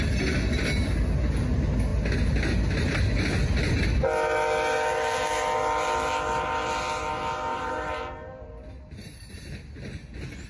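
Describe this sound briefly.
A Canadian National freight train passing close: the two diesel locomotives and the wheels on the rails make a loud, steady rumble with clatter.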